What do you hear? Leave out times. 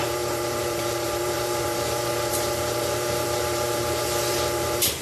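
Old belt-driven metal lathe running with a steady hum and whine from its electric motor and belt drive.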